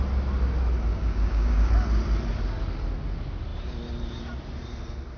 Cité de Westminster, Grand Londres, Royaume-Uni - BINAURAL Big Ben!
BINAURAL RECORDING (have to listen with headphones!!)
Big Ben "ringing"